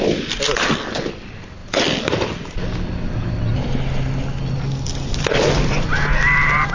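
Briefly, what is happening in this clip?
Several shotgun shots from the line of dove hunters at uneven intervals.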